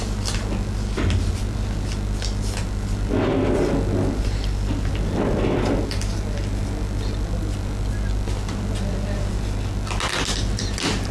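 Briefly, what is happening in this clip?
Billiard balls striking each other on a carom table: a quick cluster of sharp clicks.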